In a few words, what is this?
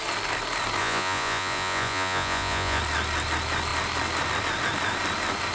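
pole saw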